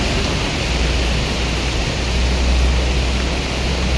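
Heavy rain pouring down on a busy road, a loud steady hiss mixed with car tyres swishing through the water on the wet tarmac. A low rumble underneath grows louder about two seconds in.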